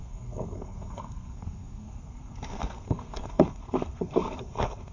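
A quick, irregular run of splashes and knocks from about halfway on as a hooked bass thrashes at the surface and is swung up out of the water into the kayak, over a steady low rumble.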